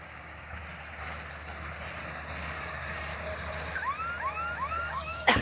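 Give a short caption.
Simran 676 combine harvester's Ashok Leyland H6 diesel engine and threshing gear running steadily, growing louder as the machine comes closer.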